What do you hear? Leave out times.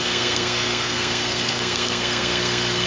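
Steady hiss and low hum with a few faint clicks: recording noise only, with no performance sound heard.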